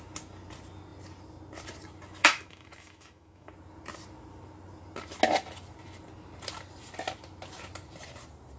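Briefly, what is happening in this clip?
Irregular plastic clicks, taps and knocks as the plastic shade of an IKEA TVÄRS table lamp is handled and clipped onto the lamp's plastic frame, a handful of them sharp and loud, over a faint steady hum.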